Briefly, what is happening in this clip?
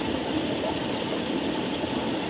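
Steady rush of flowing water, like a stream.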